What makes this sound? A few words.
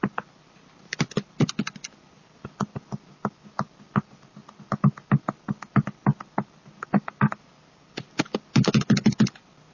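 cotton buds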